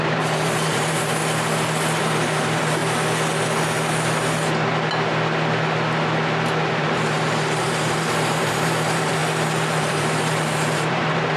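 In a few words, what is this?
spray can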